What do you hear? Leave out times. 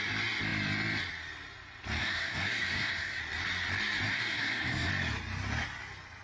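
Motorcycle engine revving in two long spells.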